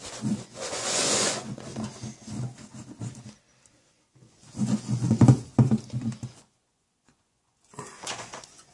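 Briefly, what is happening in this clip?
Sheet-metal hard drive cage of a desktop PC tower rattling and scraping against the case as it is worked loose and pulled out, in several short bursts with pauses between.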